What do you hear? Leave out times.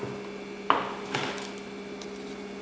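Scattered handling noises from a pair of barefoot shoes.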